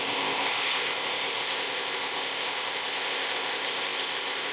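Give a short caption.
Vacuum cleaner motor running steadily with a high whine. Its pitch shifts slightly a few times as the nozzle is moved between a bucket of water and the fabric upholstery.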